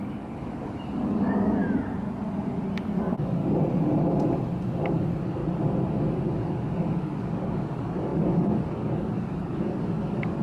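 Low rumble of street traffic, a vehicle engine running close by, swelling about a second in and holding steady. A brief high squeak and a few faint clicks sit on top.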